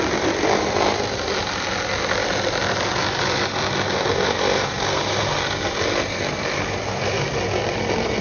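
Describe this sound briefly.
HO scale model train running on the track, its small electric motor humming and wheels rolling on the rails.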